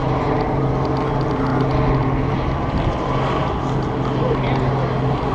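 Rope running fast through a handled rappel descender during a quick descent: a steady low hum over a rushing noise, with the hum stopping about five seconds in.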